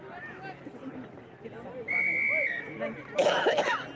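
A referee's whistle gives one steady, high-pitched blast of about half a second, signalling the kick-off restart. About a second later, someone close to the microphone gives a loud cough.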